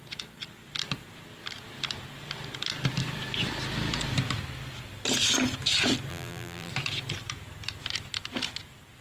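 Scattered light clicks and taps of plastic parts being handled: a washing machine door lock switch and its control board. A louder scraping rustle comes a little past halfway, and a low steady hum runs under the middle part.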